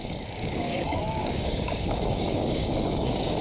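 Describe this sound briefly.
BMX bike tyres rolling over concrete skatepark ramps, a rumble that swells and fades as the bike speeds up and slows.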